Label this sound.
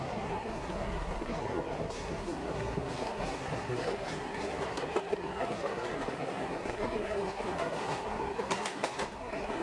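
subway train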